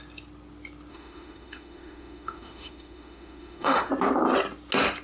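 Kitchen utensils knocking: a wire whisk and red measuring cup tapping against each other and the mixing bowl while sour cream is scraped out. Faint small ticks at first, then a quick cluster of sharp clicks about four seconds in and one sharper knock a second later.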